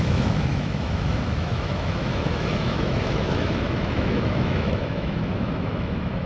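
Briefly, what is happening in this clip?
Blue Angels F/A-18 Hornet jet taking off and pulling into a steep climb.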